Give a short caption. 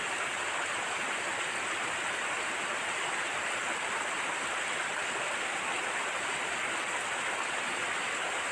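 A steady, even rushing hiss of outdoor ambience, unchanging throughout, with no distinct events.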